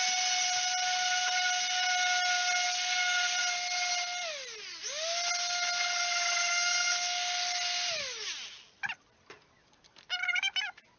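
Electric random orbit sander running with a steady high whine while sanding a plastic ATV fender. About four and a half seconds in its speed drops briefly and picks back up, and around eight seconds in it is switched off and winds down, followed by a few light clicks as it is set down.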